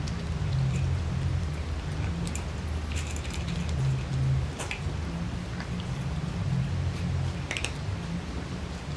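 Boston Terrier puppies crunching dry kibble from a metal pan: scattered small clicks and crackles of chewing and of kibble knocking on the pan.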